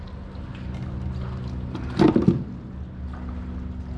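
Water dripping and splashing in a landing net as a just-caught sheepshead is handled and unhooked, with one short, loud splash or flap about two seconds in, over a steady low hum.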